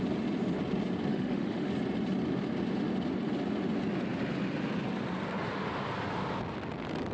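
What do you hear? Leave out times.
Road and engine noise inside a car's cabin at highway speed: a steady low hum of tyres and engine.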